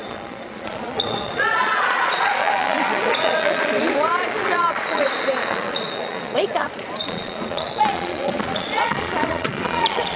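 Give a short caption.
A basketball being dribbled on a hardwood gym floor during a game, the bounces echoing in a large hall, while players and spectators call out over it.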